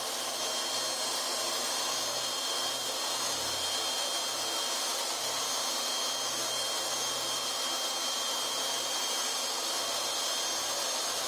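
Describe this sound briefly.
Small gantry CNC router running a job: its spindle motor whirs steadily with a thin high whine as the cutter mills the workpiece.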